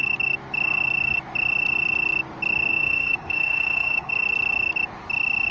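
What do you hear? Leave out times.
Italian tree cricket (Oecanthus pellucens) singing.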